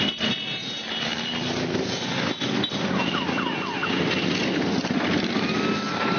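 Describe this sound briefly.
A column of motorcycles riding past one after another, many engines running together.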